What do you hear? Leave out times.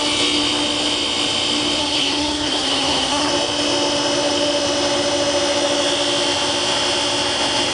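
Pool pump motor running.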